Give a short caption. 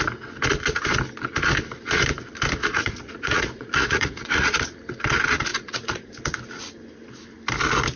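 A carving knife and a small gouge cut into cottonwood bark by hand, shaving chips off in many short, irregular scraping strokes.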